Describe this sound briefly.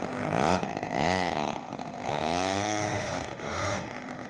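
Small two-stroke 23cc Japanese grass-trimmer engine driving a homemade radio-controlled boat at high revs, its buzzing pitch rising and falling again and again with the throttle and as the boat speeds past and away.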